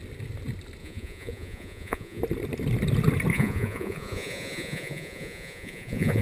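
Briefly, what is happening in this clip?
Scuba diver breathing through a regulator underwater.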